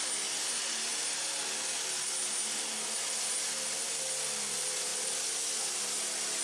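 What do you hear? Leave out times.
John Deere Pro Stock pulling tractor's turbocharged diesel engine running hard under load as it pulls the sled.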